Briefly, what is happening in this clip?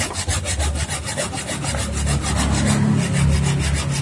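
Fresh coconut flesh grated by hand on a flat metal grater over a stainless steel bowl, for coconut milk: quick, even rasping strokes.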